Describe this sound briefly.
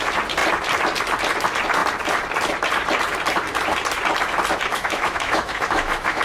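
A last piano chord dies away.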